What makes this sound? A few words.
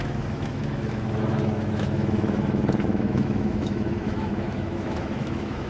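engine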